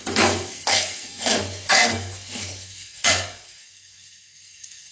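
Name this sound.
spoon stirring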